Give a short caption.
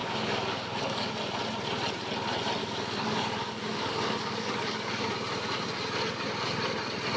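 Small petrol engine running steadily under load, driving a multipurpose chopper-grinder (JG 125) as dry material is fed through it and ground.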